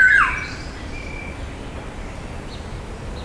Diraki, Srdoci, blacbirds
Blackbirds, summer time.
recording setup: M/S(Sony stereo condenser via Sony MD @ 44100KHz 16Bit